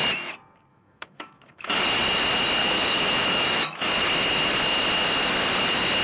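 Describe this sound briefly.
The smallest of Einhell's cordless impact wrenches hammering at a very tight van wheel nut in four long bursts, the trigger released briefly between them, with a steady high whine running through the hammering.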